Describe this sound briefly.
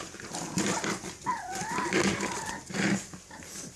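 French bulldog puppies playing rough around a plastic flower pot: small dog noises mixed with a steady clatter of knocks and scrapes as the pot is pushed over paving stones.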